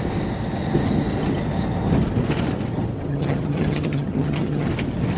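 Cabover Peterbilt semi truck driving loaded: steady engine and tyre rumble with irregular clatters and knocks from the rig and the rough road.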